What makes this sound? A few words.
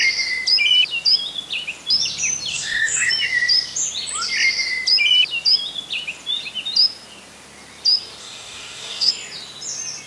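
songbirds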